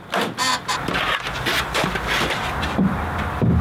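Cordless drill driving screws into pine wall boards in several short runs, mixed with knocks of the boards being handled.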